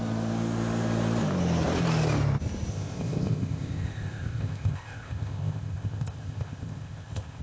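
Four-wheeler ATV engine running steadily as the quad is ridden up. It swells into a loud rush that cuts off sharply about two seconds in, then runs on at a lower, uneven idle.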